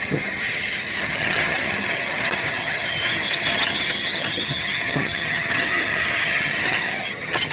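Steady hiss with scattered light clicks and rattles as wooden toy trains are rolled along wooden track.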